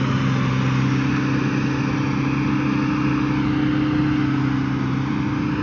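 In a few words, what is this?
bulldozer engine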